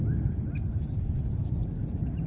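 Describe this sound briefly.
High, thin animal squeals over a steady low rumble and a steady high whine.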